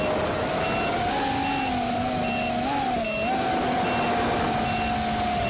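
FPV quadcopter's motors and propellers whining, the pitch rising and falling with the throttle, over heavy wind rush on the onboard camera's microphone. A faint high beep repeats about every 0.8 seconds.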